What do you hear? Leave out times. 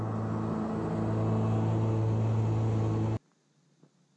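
John Deere 1023E sub-compact tractor's three-cylinder diesel engine running close by with the mower deck engaged.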